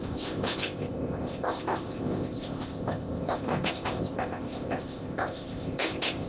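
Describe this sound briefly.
Chalk tapping and scraping on a chalkboard as words are written, a string of short irregular strokes and clicks.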